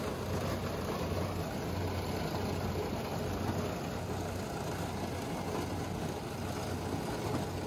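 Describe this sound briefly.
Kubota DC-70 Plus combine harvester running steadily as its corn header gathers cornstalks: a constant diesel engine drone mixed with the rattle of the header machinery.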